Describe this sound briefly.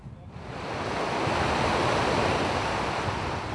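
Small waves breaking and washing up a sandy beach.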